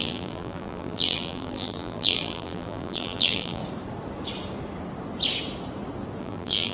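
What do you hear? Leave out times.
Steady machine noise from a high-speed PET bottle unscrambler line.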